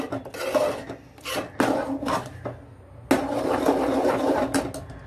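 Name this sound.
spoon stirring pot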